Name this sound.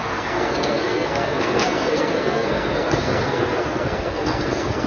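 crowd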